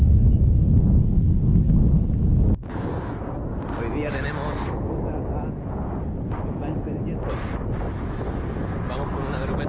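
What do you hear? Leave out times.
Wind buffeting the microphone of a camera on a moving road bicycle.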